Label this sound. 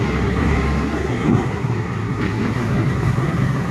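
truck engine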